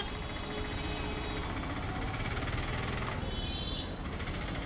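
Street traffic close by: vehicle engines running steadily, with a short horn toot right at the start.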